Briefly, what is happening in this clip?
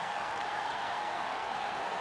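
Steady roar of a football stadium crowd after a fumble.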